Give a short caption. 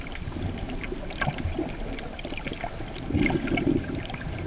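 Muffled underwater water noise picked up by a swimmer's camera: water sloshing and trickling around the housing.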